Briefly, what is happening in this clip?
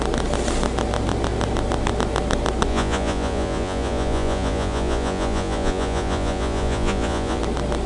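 Room tone.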